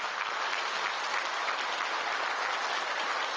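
A small crowd of people clapping steadily.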